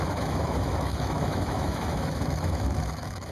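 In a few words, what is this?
kayak in ice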